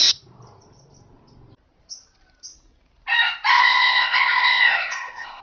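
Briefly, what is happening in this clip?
Male golden-headed weaver (manyar kepala emas) singing.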